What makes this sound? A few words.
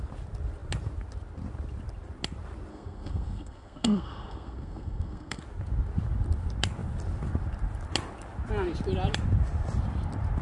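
footsteps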